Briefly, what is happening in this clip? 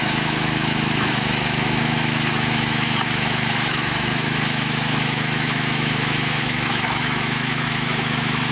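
Small petrol engine of a walk-behind concrete power trowel running steadily while its rotating blades smooth fresh concrete.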